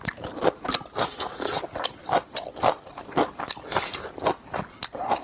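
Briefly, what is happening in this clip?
Close-up mouth sounds of chewing and crunching napa cabbage kimchi and ramen.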